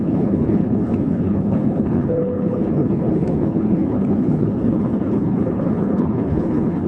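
Jet airliner's engines during the climb just after takeoff, heard inside the cabin as a loud, steady rumble with a faint even hum over it.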